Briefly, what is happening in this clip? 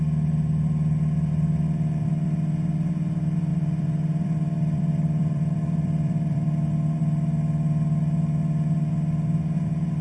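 Engine and propeller of a single-engine light airplane droning steadily in flight, heard from inside the cockpit.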